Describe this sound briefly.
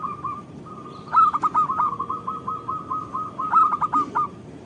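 Zebra dove (perkutut) singing.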